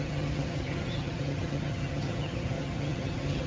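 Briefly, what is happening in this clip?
Steady outdoor ambience: a low hum with a faint high insect trill, a few short bird chirps, and three dull low bumps spread through.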